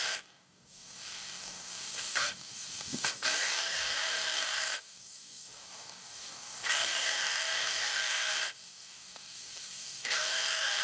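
Cordless drill turning a chamfering tool, cutting chamfers into the bolt holes of a cylinder head. It runs in short bursts of a second or two, a few seconds apart, each starting with a quick rising whine that then holds steady, with quieter stretches between.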